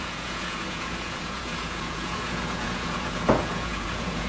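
Food processor running steadily, chopping basil and garlic while olive oil is poured in through the feed tube. A sharp knock comes about three and a half seconds in.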